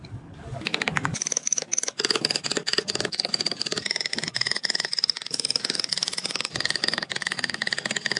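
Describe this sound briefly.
Carving tool cutting and scraping into hardwood.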